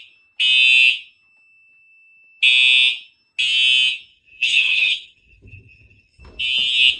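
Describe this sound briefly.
Simplex TrueAlert fire alarm horns sounding in the temporal-three evacuation pattern.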